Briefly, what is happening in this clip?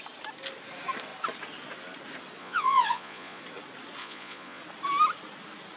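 Baby macaque crying.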